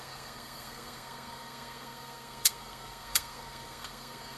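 Two short, sharp clicks about two-thirds of a second apart, over a steady low hum: the finished plastic 3D print being pulled off the da Vinci printer's build plate.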